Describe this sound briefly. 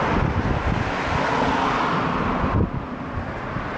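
Honda Cross Cub 110's air-cooled single-cylinder four-stroke engine idling steadily, with wind buffeting the microphone in irregular thumps.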